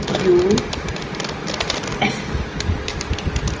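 A plastic 3×3 Rubik's cube being twisted by hand through an algorithm: a quick, irregular run of light clicks and clacks as its layers turn.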